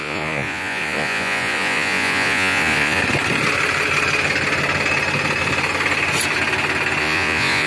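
Escorts Powertrac tractor's diesel engine running steadily under load while the tractor drags an 8-foot leveller full of soil in first gear high. It grows louder over the first few seconds and then holds an even, knocking beat.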